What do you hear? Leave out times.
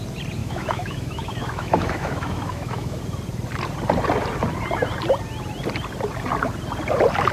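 Paddle strokes in lake water beside a bamboo raft.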